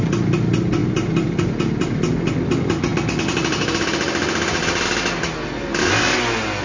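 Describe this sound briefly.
Yamaha F1ZR's two-stroke single-cylinder engine breathing through an AHM (Ampang Hoong Motor) exhaust, idling steadily.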